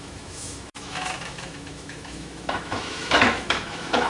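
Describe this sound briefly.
Knocks and clatter of a portable gas stove being handled.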